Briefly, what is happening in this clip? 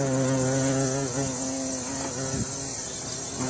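Wing buzz of a wasp at its nest.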